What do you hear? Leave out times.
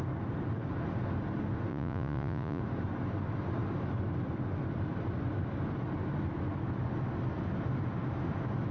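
Steady road and tyre noise with engine hum inside a car's cabin while driving at freeway speed, a low, even rumble that does not change.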